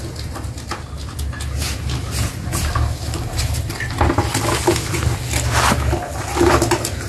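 Rabbits chewing and rustling fresh leafy stems: faint, irregular crunching and leaf rustling, busier in the second half.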